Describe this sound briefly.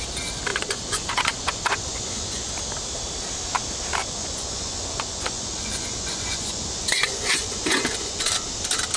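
Titanium bush pot and its lid clinking and rattling as they are handled and drawn out of a mesh stuff sack.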